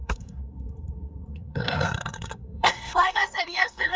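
A woman burps once, a short rough burp about two seconds in, then her voice follows right after it. A light click sounds just after the start.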